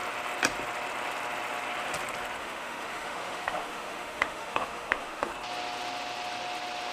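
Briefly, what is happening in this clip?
A pan of broth simmering on a Samsung induction cooktop, with a steady hiss of bubbling and a faint high whine from the hob. A wooden spoon, chopsticks and containers tap and clink against the pan throughout.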